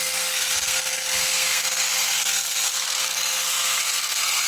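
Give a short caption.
Corded electric angle grinder running steadily as it grinds the cutting edge of a steel lawn-tractor mower blade, sharpening it: a constant motor whine under a harsh grinding hiss.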